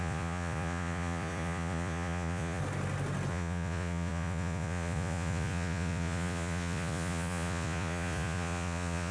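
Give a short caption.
Diesel engine of a 2006 Massey Ferguson 5475SA tractor idling steadily.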